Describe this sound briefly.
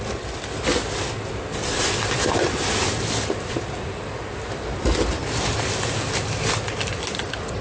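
Plastic shopping bags rustling and crinkling as hands rummage through them and pull items out, in irregular bursts with a few louder crinkles.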